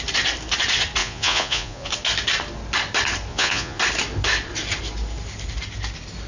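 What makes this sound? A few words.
wood rubbing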